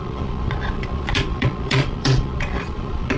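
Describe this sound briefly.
Cobbler's hammer striking the heel of a shoe held on an iron last: about a dozen sharp taps in uneven groups, testing how the heel block is fastened.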